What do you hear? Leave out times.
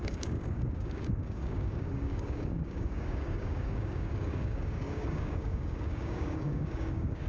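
Varla Eagle One off-road electric scooter riding on pavement.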